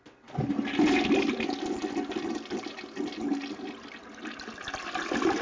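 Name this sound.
water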